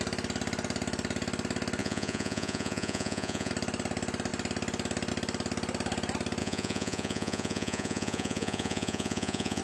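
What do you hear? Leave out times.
Engine of a water pump draining a fish pond, running steadily at an even speed.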